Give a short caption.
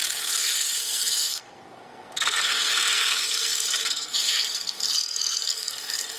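Wood lathe turning a walnut jar lid while a hand-held turning tool cuts across its face, giving four long bursts of scraping shaving noise.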